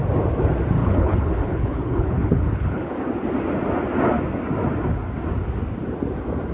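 Jet aircraft roar rumbling overhead, with wind buffeting the microphone; the deepest rumble eases about three seconds in.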